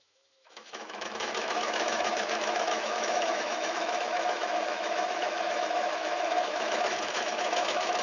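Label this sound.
lathe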